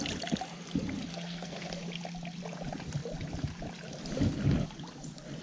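Shallow river water trickling and sloshing right at the microphone, held just above the surface, with small irregular splashes and a louder slosh about four and a half seconds in.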